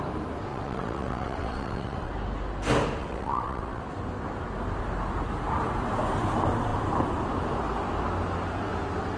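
Street traffic: a car driving close by along a narrow street over a steady low rumble of traffic, with one short, sharp noise about three seconds in.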